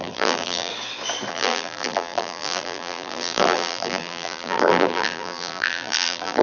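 Handling noise of a molded composite stabilizer being worked onto its mounting tube on a large model airplane: light scraping and rubbing, with several sharp knocks in the second half.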